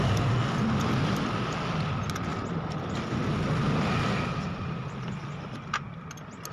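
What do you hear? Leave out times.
Steady low motor-vehicle engine rumble, swelling and easing slowly, with a few sharp clicks of metal drill-stand parts being handled and fitted.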